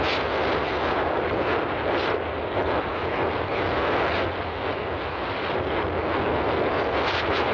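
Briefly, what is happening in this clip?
Car driving along a stone-paved street: a steady loud rush of wind and tyre noise.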